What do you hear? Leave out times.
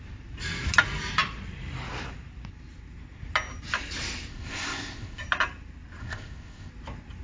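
Metal wrench clinking and scraping on bolts while the cylinder head of a truck's air brake compressor is being unbolted: sharp clinks in irregular clusters with short scraping runs between them.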